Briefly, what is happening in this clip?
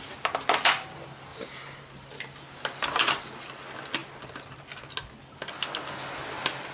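Clicks and knocks of the plastic toy boat being handled.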